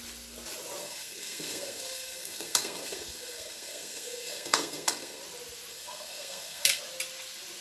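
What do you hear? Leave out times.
Shrimp, pork and tomato sautéing in a wok: a steady sizzle, with a metal spatula scraping and clicking against the pan a few times as the food is stirred.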